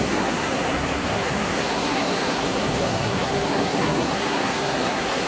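Brown floodwater surging in a torrent and pouring into a concrete storm channel: a steady, loud rush of water.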